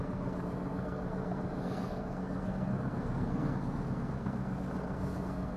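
Zetor 7245 tractor's four-cylinder diesel engine running steadily as the tractor is driven slowly, heard from inside the cab.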